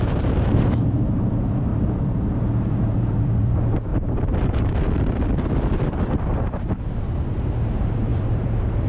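Motorboat running at speed: a steady engine drone under wind buffeting the microphone and the rush of water off the hull.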